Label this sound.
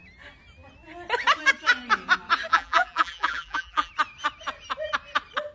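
laughter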